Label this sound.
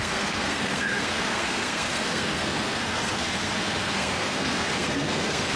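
rain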